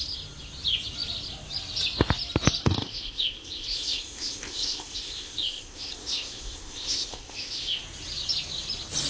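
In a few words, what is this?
birds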